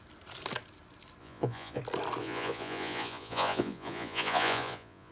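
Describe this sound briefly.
A tangled heap of costume jewelry (metal bangles, chains and beads) rustling and clinking as a hand digs through it in a cardboard box, with sharp clicks throughout.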